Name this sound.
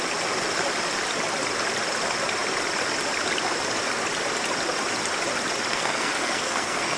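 insects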